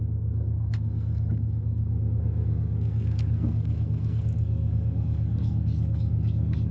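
Fishing boat's engine running steadily with a low, slightly pulsing hum; the sound cuts off suddenly about six and a half seconds in.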